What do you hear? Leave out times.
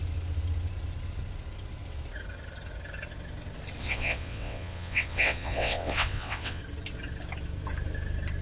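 Husks being stripped from ears of corn and handled, with irregular crisp tearing and rustling crackles over a low steady rumble.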